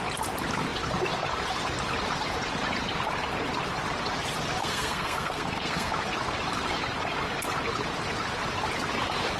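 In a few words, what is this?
stream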